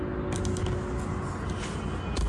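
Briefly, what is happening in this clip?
Scattered light clicks and taps from objects being handled on a table.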